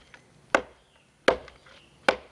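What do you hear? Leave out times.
Machete chopping a V-notch into a log.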